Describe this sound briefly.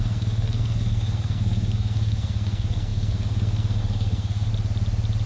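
Steady low engine hum of an idling motor, even in level throughout.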